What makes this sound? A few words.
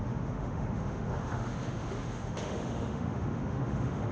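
ambience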